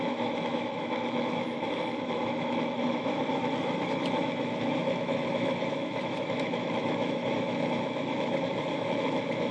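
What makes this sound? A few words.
drill press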